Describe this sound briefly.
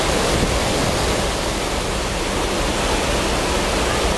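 Steady rushing of wind and sea water past a moving car ferry, heard from its open deck as it churns up a wake, with a low steady hum beneath.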